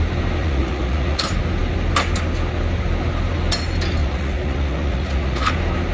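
A heavy truck's diesel engine idling steadily, with sharp metallic clinks now and then, about six of them.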